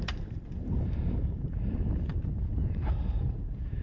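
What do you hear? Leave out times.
Heavy wind buffeting on the microphone, gusting throughout.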